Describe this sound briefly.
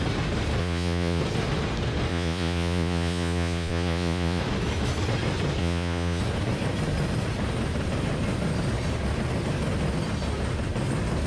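Loaded CSX coal hopper cars rolling past at close range: a steady, loud rumble and clatter of steel wheels on the rails.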